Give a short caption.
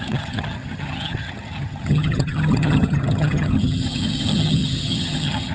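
A diver breathing underwater.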